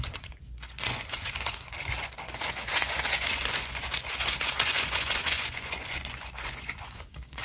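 Hard plastic clicking and rattling of a 3D-printed articulated panda's jointed limbs and body segments as they are flexed and turned in the hands. The rattling is dense at first and thins to a few clicks near the end.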